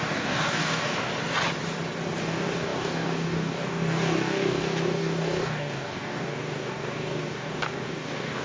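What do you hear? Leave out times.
An engine running steadily as a low hum.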